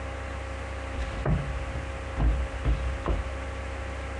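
A few dull knocks from an iPad being handled near the microphone: one about one and a half seconds in, then three more close together over the next two seconds. A steady low electrical hum sits under them.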